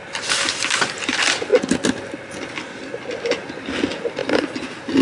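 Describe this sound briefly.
Light handling sounds: a ceramic coffee mug set down on a table, with scattered small knocks and rustling of hands and clothing.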